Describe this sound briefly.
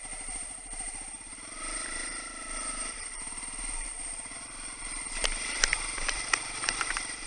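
Dirt bike engine running as the bike rides a rough dirt track.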